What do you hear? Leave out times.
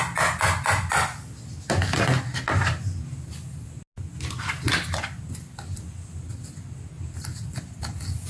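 Hook-and-loop (Velcro) discs on plastic toy fruit halves being torn apart and pressed back together: a crackly ripping sound in several short bursts.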